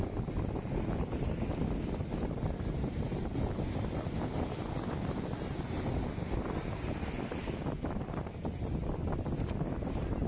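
Wind buffeting the microphone, loud and steady, over waves breaking on the shore.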